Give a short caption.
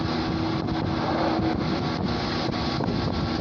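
115-series electric train running at speed, heard through an open side window.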